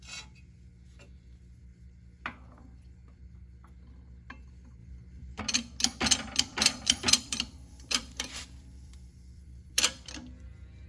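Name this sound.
gas torch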